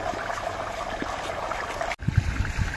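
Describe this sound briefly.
Running water like a stream, a steady rushing.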